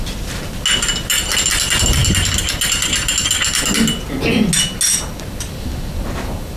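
Rapid mechanical ratcheting clicks, about eight a second with a steady high ring, lasting about three seconds, then two single clicks.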